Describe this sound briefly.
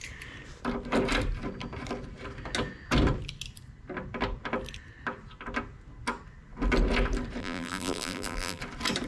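Push-button latch of a 1966 Ford Galaxie glove box door being worked: a series of sharp clicks and knocks as the door is latched and popped open.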